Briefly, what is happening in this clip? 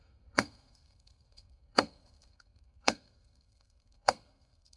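Ontario machete chopping into a log: a light tap.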